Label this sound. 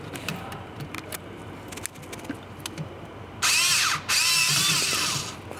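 power tool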